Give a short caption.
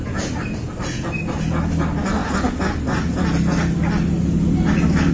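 Ducks quacking in quick, irregular short calls, over a low steady hum.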